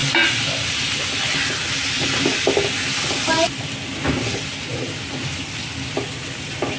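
Pumpkin cubes sizzling in hot oil in a non-stick frying pan, stirred with a silicone spatula that knocks and scrapes against the pan now and then. The sizzle drops noticeably about three and a half seconds in.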